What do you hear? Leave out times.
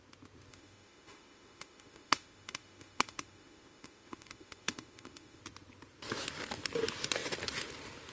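Small twig fire of birch bark and kindling crackling in a Bushbox XL titanium wood-burning stove.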